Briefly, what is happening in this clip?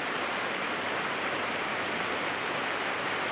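Creek water rushing over rocks and a low ledge in a steady, unbroken whitewater rush.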